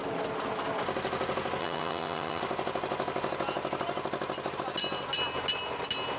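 Fishing boat's engine running with a steady rapid knocking beat, and a signal bell struck four times in quick succession about four and a half seconds in. The number of bell strikes tells the engine man what speed to run the boat at.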